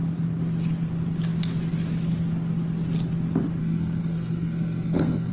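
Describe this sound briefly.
Bernese mountain dog gnawing on a rolled chew: irregular clicks and scrapes of teeth on the chew, a few sharper than the rest, over a steady low hum.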